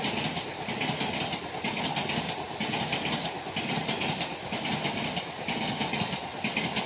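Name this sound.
train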